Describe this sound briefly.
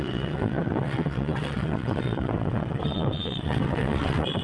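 Steady running noise of a motorbike ridden alongside a moving passenger train, mixed with the rumble of the coaches rolling on the track. A faint high steady tone comes and goes a few times.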